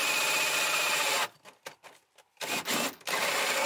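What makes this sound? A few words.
power drill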